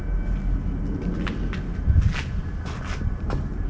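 Footsteps on gravelly dirt, a run of short crunching steps from about a second in, over a steady low rumble.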